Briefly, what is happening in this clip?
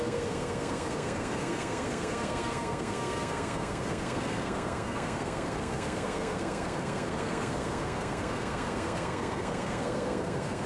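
Motorcycle engine running at a steady cruising speed, its note sinking slightly over the stretch, under a constant rush of wind and road noise.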